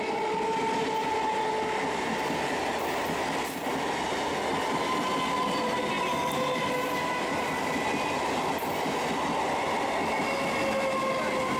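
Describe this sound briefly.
Electric multiple unit (EMU) local train accelerating as it approaches.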